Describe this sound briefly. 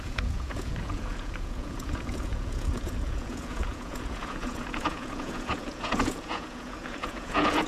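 Mountain bike rolling down a rough, loose dirt trail: steady tyre noise with a low rumble, and frequent clicks and knocks as the bike and its handlebar bag rattle over bumps and ruts.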